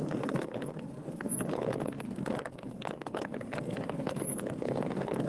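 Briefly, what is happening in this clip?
Voodoo Bizango mountain bike riding fast down a rocky dirt trail: tyres rolling and crunching over stones and gravel, with constant rattling and sharp knocks as the bike and its mounted camera jolt over the rough ground.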